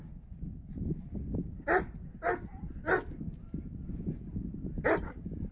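Kangal shepherd dog barking, six short sharp barks at uneven intervals, over a steady low rumble.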